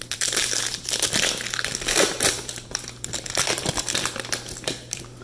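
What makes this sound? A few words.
card pack wrapper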